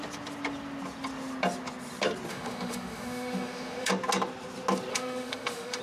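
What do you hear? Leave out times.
Screwdriver work on the sheet-metal mounting of a furnace inducer draft motor: scattered sharp metallic clicks, taps and knocks as screws are driven and the motor is handled.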